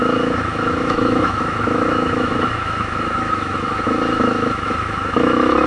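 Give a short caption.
Honda CRF250L's single-cylinder four-stroke engine running at low revs.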